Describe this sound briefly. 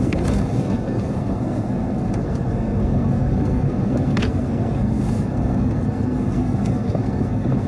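Car driving slowly on snow-covered road, heard from inside the cabin: a steady low engine and tyre hum with scattered sharp clicks and knocks.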